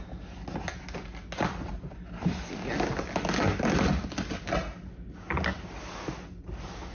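Packing tape being picked at with fingernails and peeled off a cardboard box: irregular crinkling, scratching and ripping, loudest about two and a half to three and a half seconds in.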